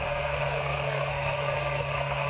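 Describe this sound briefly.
Honda CBR1000RR Fireblade sport bike riding at a steady cruising speed, heard from a camera mounted by the front wheel: loud wind and tyre rush over a steady whine from the running engine.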